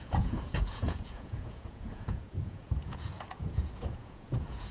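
Footsteps on a hollow plywood walkway: uneven knocks, about two a second.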